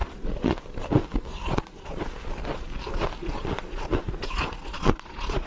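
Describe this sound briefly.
Someone biting and chewing dry freezer frost close up: a dense, irregular run of crisp, squeaky crunches.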